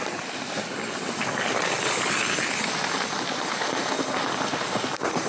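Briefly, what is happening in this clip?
Mountain bike tyres crunching and crackling over a loose gravel and stone trail.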